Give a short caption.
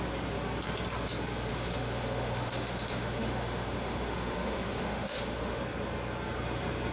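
Steady low hum at an industrial sewing machine while the needle is rethreaded by hand.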